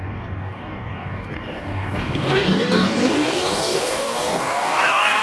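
A motor vehicle's engine running low, then revving up as it accelerates, its pitch climbing steadily for about three seconds from a little over one and a half seconds in.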